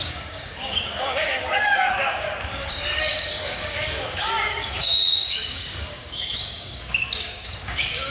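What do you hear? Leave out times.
Basketball being dribbled and bouncing on a hardwood gym floor, frequent short knocks, with players' voices calling out in the background and the echo of a large gymnasium.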